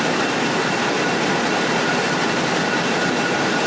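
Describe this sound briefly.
Wire drawing machine running, its capstan drum pulling steel wire.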